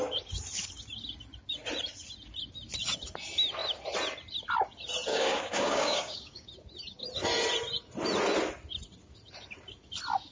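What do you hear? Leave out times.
Chicks peeping in a rapid high chatter, with a hen's short low clucks now and then and several bursts of wing flapping and scattering dirt as the hen dust-bathes.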